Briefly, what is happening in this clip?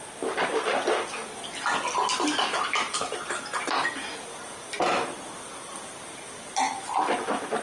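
Close-miked mouth and drinking sounds.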